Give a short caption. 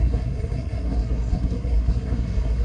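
Steady low rumble of car engines at low speed, heard from inside a car's cabin, with a few steady engine tones above the rumble as a line of classic cars rolls slowly alongside.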